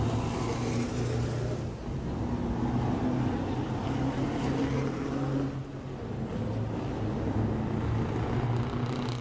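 Scania V8 trucks with open exhaust pipes driving past one after another, the deep, even engine note loud as each comes close and easing between them.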